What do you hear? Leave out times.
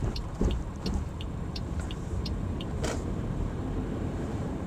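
Car driving slowly, heard from inside the cabin: a steady low rumble of engine and tyres on the road.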